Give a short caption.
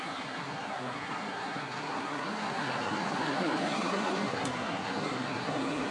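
Steady outdoor traffic noise.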